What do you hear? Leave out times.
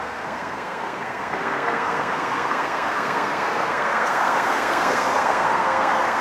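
A subway train passing on the elevated track overhead.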